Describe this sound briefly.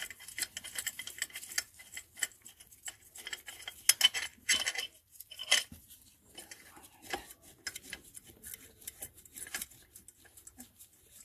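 Irregular metallic clicks and clinks of hand tools working the bolts on the engine beside a BMW Z3's oil filter housing.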